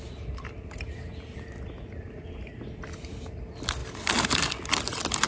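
A faint quiet stretch, then a short run of close crunching and crinkling noises about four seconds in, lasting a second or so, as a milk chocolate bar is handled on its opened wrapper and eaten.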